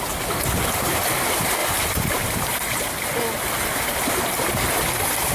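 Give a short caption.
Wind buffeting a camera's microphone outdoors.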